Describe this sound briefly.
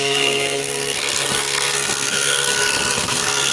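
Surface planer (jointer) running with a steady hum while a bowed board is fed over the cutter block to plane it straight.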